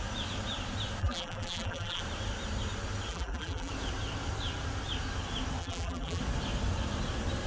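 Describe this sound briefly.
Hotflow LPG space heater running with a steady low rumble, while many chicks peep continually over it in short, high chirps.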